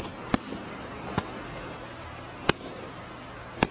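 Several sharp, separate pops or clicks at irregular intervals, about five or six in four seconds, over a low steady hum.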